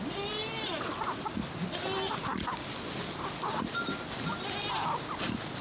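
Pigs grunting and calling with hens clucking: a run of short animal calls throughout.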